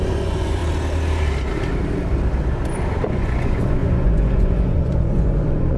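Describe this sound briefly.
Car engine and road noise heard from inside the cabin during slow town driving, a steady low rumble whose engine note rises and falls several times as the car pulls away and eases off.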